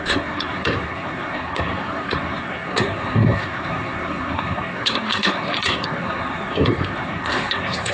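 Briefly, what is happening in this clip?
Scattered light metallic clicks and taps, irregular in timing, as tools and fingers work at a hardened steel snap ring on the shaft and gear set of a New Process 242 transfer case. A faint steady hum runs underneath.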